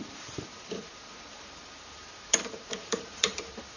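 Small metal clicks and knocks from a steel beam compass being handled and fitted: a knock right at the start, a couple of light taps, then a quick run of sharp clicks between about two and a half and three and a half seconds in.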